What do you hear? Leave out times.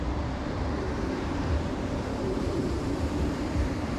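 CPTM electric commuter train running through the station: steady rumble of wheels on rails under a constant hum.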